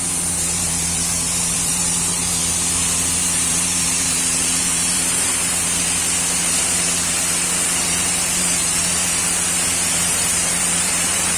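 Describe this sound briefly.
Sandblaster blasting a motorcycle engine: a loud, steady hiss of compressed air and grit from the nozzle, over a steady low hum.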